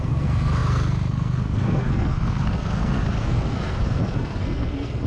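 Engine of a motor vehicle running close by, with a fast low pulsing, loudest about half a second in and then fading away.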